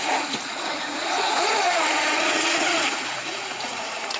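Electric motor of a small carbon-hulled RC speedboat whining as the boat runs across the water, its pitch rising and falling with the throttle, over a steady hiss.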